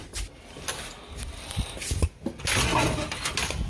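Clicks and knocks of a glass-paned door's handle and latch as the door is unlatched and pushed open, with a loud rush of noise about three seconds in.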